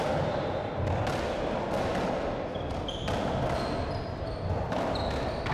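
Racketball rally: about ten sharp cracks of the ball being struck by racquets and hitting the court walls and floor, with short high squeaks of players' shoes on the wooden court floor.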